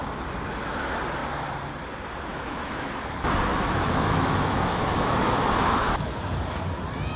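Outdoor city ambience: a steady rush of traffic noise, cut abruptly to a louder, denser stretch about three and a half seconds in and changing again a couple of seconds later, with a few short chirps near the end.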